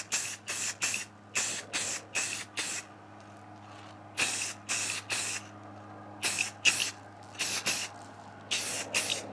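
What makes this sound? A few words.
spray can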